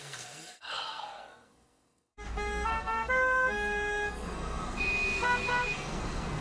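Kitchen tap running water into a steel sink for about two and a half seconds. Then a sudden cut to loud city street traffic: several car horns honking over one another at different pitches, over a low traffic rumble.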